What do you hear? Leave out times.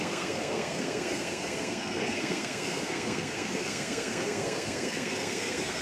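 Water blasting out of an open dam flood gate and crashing into the churning river below: a steady, loud rush of water.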